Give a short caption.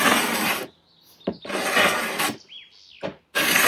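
Hand pull scraper dragged across a painted veneer tabletop, rasping the old paint off in separate strokes with short pauses between them.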